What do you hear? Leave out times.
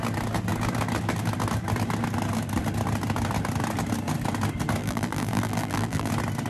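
Nitromethane-burning supercharged Hemi V8 of a vintage cackle car running loudly at a steady idle, with no big revs.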